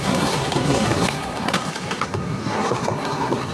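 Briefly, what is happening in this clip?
Skateboard wheels rolling over concrete pavement with a steady rumble, broken by several sharp clacks of the board.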